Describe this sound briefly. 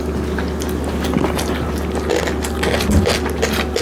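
Close-miked eating: biting into and chewing curried giant freshwater prawns by hand, a steady run of wet mouth clicks and smacks with some crunching of shell. A faint steady hum sits underneath.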